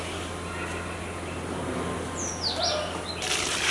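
A bird gives a short, quickly falling chirp about two and a half seconds in, over a steady low hum. Near the end, water starts splashing and streaming as rice is drained through a perforated ladle back into a large pot of cooking water.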